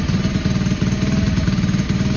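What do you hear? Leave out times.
Lifan 125 four-stroke single-cylinder engine in a Honda CT70 idling steadily.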